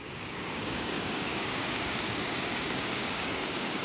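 Water pouring over a curved concrete spillway and churning white at its foot: a steady, really loud rushing that grows louder over the first second.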